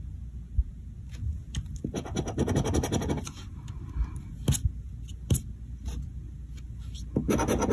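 Scratching the coating off a paper scratch-off lottery ticket, in two bouts of quick rapid strokes: one about two seconds in and another starting near the end, with a couple of sharp ticks between them.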